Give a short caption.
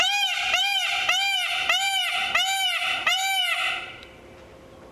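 Indian peafowl calling.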